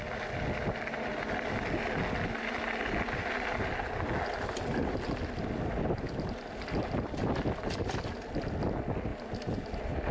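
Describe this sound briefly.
Wind buffeting the microphone of a rider on a moving e-bike, a steady fluttering rush, with a faint steady whine at times.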